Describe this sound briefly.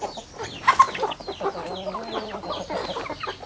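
A large flock of chickens clucking continuously while feeding, with many quick pecking taps at the feed and ground.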